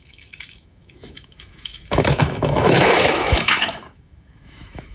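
A small die-cast Lightning McQueen toy car is dropped into a plastic tub of water, splashing and clattering against the other metal toy cars already in it, about two seconds in, after a few faint clicks of the toy being handled.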